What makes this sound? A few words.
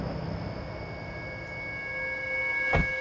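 car engine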